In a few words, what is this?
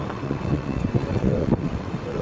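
car horn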